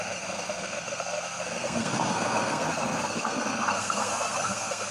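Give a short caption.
Underwater sound.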